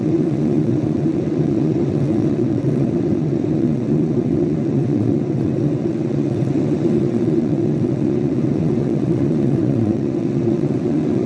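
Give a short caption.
Steady cabin roar of a Boeing 777-200 airliner climbing after takeoff: engine and airflow noise heard inside the cabin from a window seat by the wing, deep and even throughout.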